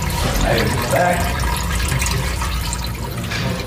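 Coolant trickling steadily out of the 1965 Mustang radiator's bottom drain petcock into a catch pan, faint.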